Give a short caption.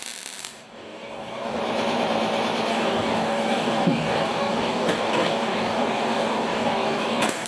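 MIG welder tacking and stitch-welding a steel patch onto a motorcycle fuel tank.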